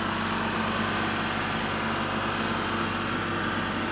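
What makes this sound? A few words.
diesel engine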